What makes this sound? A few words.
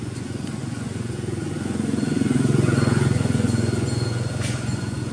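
vehicle engine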